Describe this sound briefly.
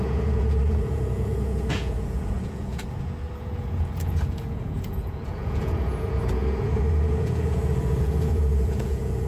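Temsa Safari HD coach heard from inside the passenger cabin while under way.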